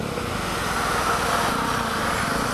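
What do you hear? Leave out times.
Motorcycle engine running steadily while riding, under a continuous hiss of heavy rain.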